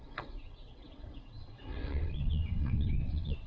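Small birds chirping in short calls outdoors, with a low rumbling noise that swells from about one and a half seconds in and a single click near the start.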